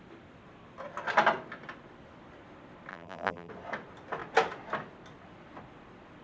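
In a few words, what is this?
dash tower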